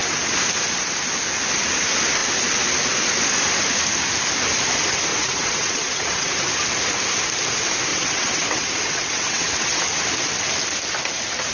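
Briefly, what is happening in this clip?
Heavy hail mixed with rain pelting down in a dense, steady hiss of stones and drops hitting the ground, the parked cars and the roofs, easing slightly for a moment a few times.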